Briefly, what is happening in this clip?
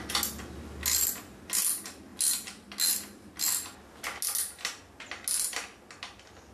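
Ratchet wrench clicking as it tightens the pivot bolts of bicycle rim-brake arms onto the frame's brake bosses.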